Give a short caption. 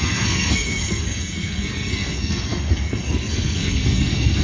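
A freight train of boxcars and tank cars rolling steadily past. It is a continuous low rumble of wheels on rail.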